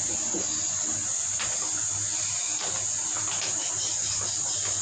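A steady high-pitched insect-like chirring, with a few faint clicks and taps from eating at the table.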